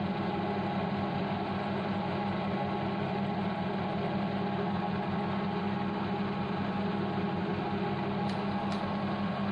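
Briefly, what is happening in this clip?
Milling machine running with a dovetail cutter taking a light cut across the teeth of a ratchet wheel, coolant spraying; a steady machine hum with no breaks.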